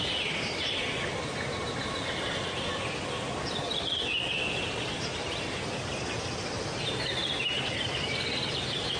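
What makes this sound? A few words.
birds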